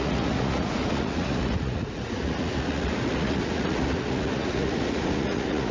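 Passenger train of coaches rolling over a railway bridge overhead: a steady rumble of wheels on the rails.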